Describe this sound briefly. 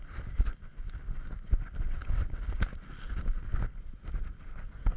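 Mountain bike riding down a dirt singletrack, heard from a camera on the rider: wind buffeting the microphone and tyres rumbling over dirt and roots, with frequent sharp knocks and rattles from the bike over bumps.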